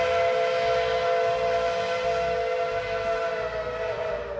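Steam locomotive's chime whistle blowing one long, steady blast of several notes together, dipping slightly in pitch near the end.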